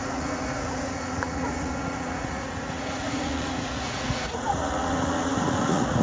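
Walkera Scout X4 quadcopter's rotors buzzing steadily overhead as it climbs and hovers, a droning hum whose pitch shifts slightly about two-thirds of the way in.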